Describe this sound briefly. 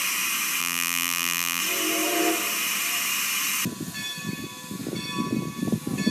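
Strasburg Rail Road's 2-10-0 decapod steam locomotive #90.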